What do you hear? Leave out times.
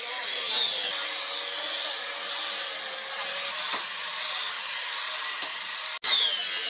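A power grinder working over the quenched leaf-spring steel machete blade. Its whine dips in pitch each time it bears on the steel and rises again, over a steady grinding hiss.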